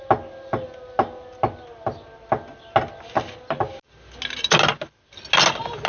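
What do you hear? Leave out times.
Small parts of a scale model car clicking and clattering as they are handled.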